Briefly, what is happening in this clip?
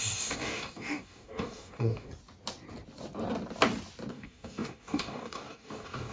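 Scattered light rustles and knocks of a gift-wrapped cardboard box being handled.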